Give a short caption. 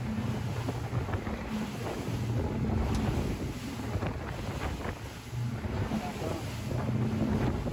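Wind buffeting the microphone over the steady low drone of the boat's engines and water rushing along the hull as the boat runs at speed.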